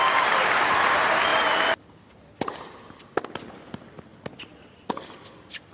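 Stadium crowd applauding and cheering, with a few whistles, cut off abruptly about one and a half seconds in. A tennis rally follows: sharp racket strikes and ball bounces on a hard court, roughly one a second.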